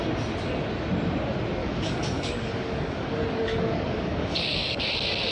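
Autorack freight cars rolling past close by: a steady loud rumble of steel wheels on rail with a faint on-and-off whine of wheel squeal. A few clacks sound midway, and a high hiss joins about four and a half seconds in.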